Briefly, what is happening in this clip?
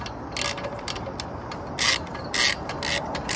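Ratchet wrench clicking in short irregular runs as the exhaust header bolts on a motorcycle's cylinder head are tightened.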